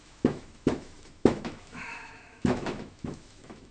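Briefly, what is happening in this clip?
Marker writing on a whiteboard: a string of short taps and knocks as each letter stroke hits the board.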